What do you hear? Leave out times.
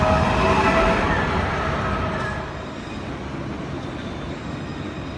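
A modern electric tram passing close by, its motors whining in several tones that slide in pitch over a low rumble from the running gear.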